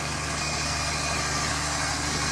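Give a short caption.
Heavy tow truck's diesel engine idling steadily at close range.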